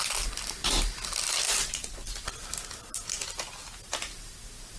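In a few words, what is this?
card pack wrapper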